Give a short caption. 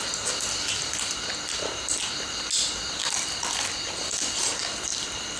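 Close-miked eating sounds: chewing and crunching, with many sharp, irregular clicks and cracks as food is bitten and torn apart by hand.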